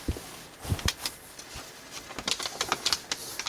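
Thin gold foil origami paper crinkling and crackling as fingers fold it and press down the creases, in irregular clusters of sharp crackles and small taps.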